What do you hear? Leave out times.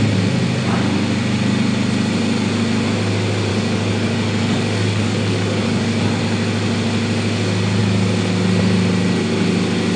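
Swapped-in Hyundai 1.6-litre turbocharged four-cylinder engine in a 1995 Avante, running at low revs as the car creeps along under its own power.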